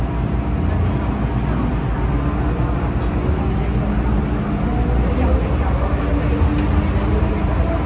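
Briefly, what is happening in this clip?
MTR M-train electric multiple unit at a platform.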